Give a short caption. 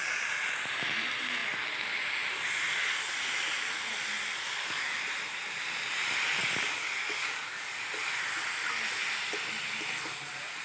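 Raw chicken pieces sizzling in hot oil in a kadai, a steady hiss, as they are stirred with a spatula, with a few light scrapes of the spatula against the pan.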